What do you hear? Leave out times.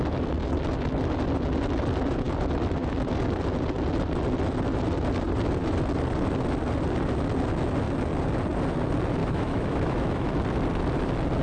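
Columbia 400's turbocharged six-cylinder piston engine running steadily while the plane taxis and starts rolling down the runway, with heavy wind noise on the microphone mounted under the fuselage.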